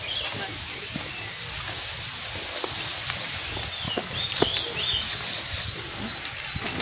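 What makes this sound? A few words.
bird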